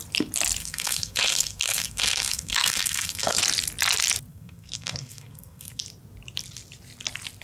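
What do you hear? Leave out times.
Close-miked eating: long wet slurps of spicy cream fire noodles, with chewing in between.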